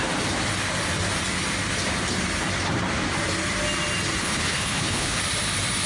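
Triangle nylon tea bag packing machine running: steady mechanical noise with irregular sharp clicks from its moving parts.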